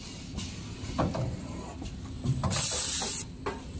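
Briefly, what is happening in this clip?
XY-GU-27B two-head napkin tissue packing machine running with a steady low hum and a few sharp mechanical clacks.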